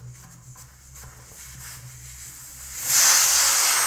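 Air hissing out of a fatbike inner tube through its valve as the tube is deflated, starting suddenly about two and a half seconds in and staying loud, easing off only slightly. Before it, only faint handling at the rim.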